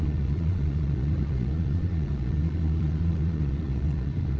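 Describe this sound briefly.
Cabin noise inside a Boeing 777-300 airliner on approach to landing: a steady low rumble of jet engines and airflow, with a faint steady high whine above it.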